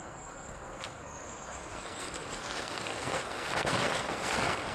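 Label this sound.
tarp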